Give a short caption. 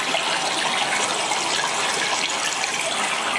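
A loud, steady rush of water, like water gushing or pouring.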